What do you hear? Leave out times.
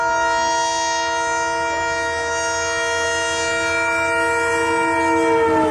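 Locomotive's air horn held in one long continuous blast as the train approaches at speed.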